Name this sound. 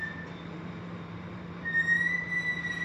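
livestock truck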